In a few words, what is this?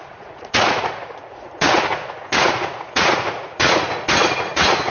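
shotgun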